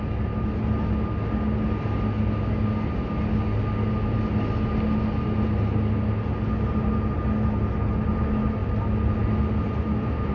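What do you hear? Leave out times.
A fast ferry's engines droning steadily, a low hum with a thin higher whine, over the rush of its churning wake.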